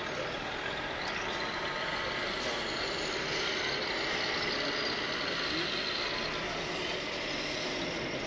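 Diesel truck engine sound from a 1:16 radio-controlled Scania model's sound module, running steadily over a constant background din.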